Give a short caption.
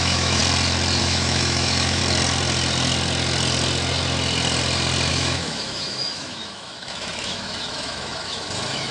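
Massey Ferguson 1035 DI tractor's three-cylinder diesel engine running steadily under load while puddling a flooded paddy field.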